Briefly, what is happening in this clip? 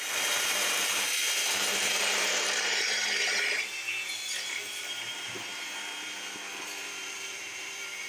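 Electric power tool cutting through a metal fork tube.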